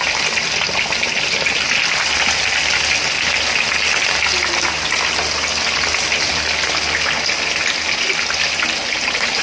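Hot oil sizzling and crackling steadily around a pig's head being deep-fried in a pan, a dense patter of tiny pops.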